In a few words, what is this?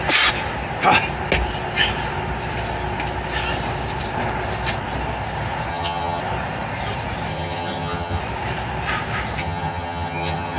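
knocks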